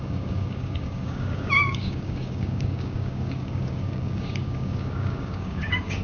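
A cat meowing twice with short calls: a louder one about one and a half seconds in and a softer one about four seconds later, over a faint low hum.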